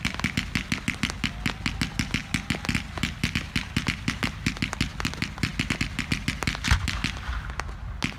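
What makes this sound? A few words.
fireworks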